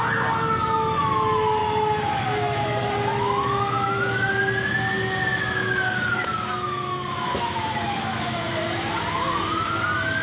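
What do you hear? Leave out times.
Fire truck sirens wailing as the trucks pass.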